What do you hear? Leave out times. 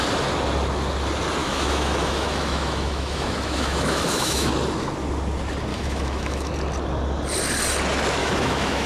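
Ocean surf breaking on a beach.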